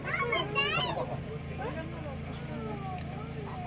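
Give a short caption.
High-pitched children's voices and chatter inside a safari bus, over the steady low hum of its engine.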